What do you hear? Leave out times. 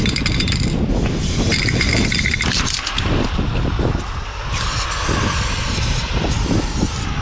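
Aerosol spray paint cans hissing in bursts as paint is sprayed onto a concrete wall, starting and stopping several times, over a constant low rumble.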